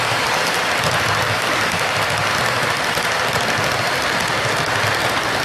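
Model train freight cars rolling past close by on a curved track: a steady rolling hiss from the wheels with a quick run of small clicks as they cross the rail joints.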